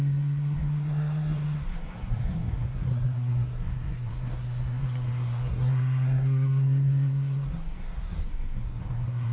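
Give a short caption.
Hyundai HB20 1.6 four-cylinder engine through an aftermarket sport muffler exhaust, building revs and easing off several times while driving.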